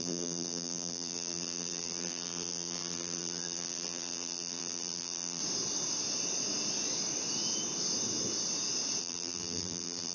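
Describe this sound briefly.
Steady, high-pitched night insect chorus of crickets and katydids.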